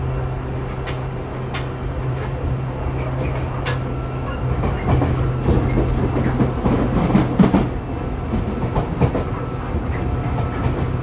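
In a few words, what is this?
electric train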